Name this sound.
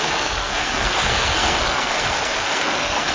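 ocean waves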